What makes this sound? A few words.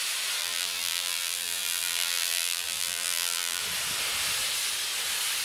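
steam locomotive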